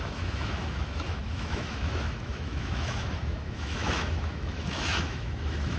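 Wind buffeting the microphone over water rushing and splashing along the hull of a sailing yacht under way on choppy water, with two louder rushes about three and a half and four and a half seconds in.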